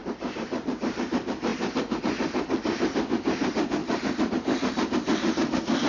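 Steam locomotive working under power, its exhaust beats coming in a fast, even rhythm of about five a second and growing louder as it draws nearer.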